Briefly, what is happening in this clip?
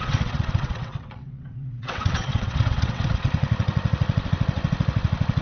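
Baja Warrior mini bike's small single-cylinder engine being cranked in three short bursts.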